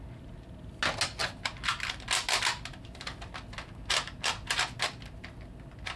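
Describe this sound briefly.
A plastic 3x3 Rubik's cube being turned rapidly with one hand.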